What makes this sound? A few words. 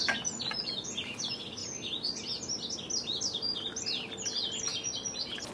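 bird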